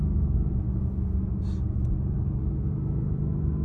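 Mercedes-AMG GT R's stock twin-turbo 4.0-litre V8 running at steady, low revs while cruising, heard from inside the cabin as a steady low-pitched drone.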